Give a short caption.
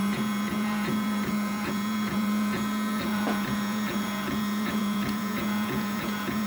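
3D printer printing, its stepper motors giving a steady whine, with the Bulldog extruder feeding rubber filament through a bowden tube.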